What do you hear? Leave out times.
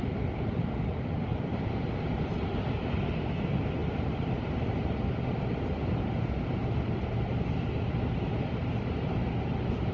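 Running noise of an N700-series Shinkansen at speed, heard from inside a passenger car: a steady, loud rumble with a low hum.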